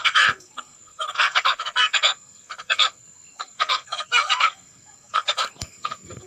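Caged black songbirds calling in fast rattling runs of short chirps, several bursts with short pauses between them.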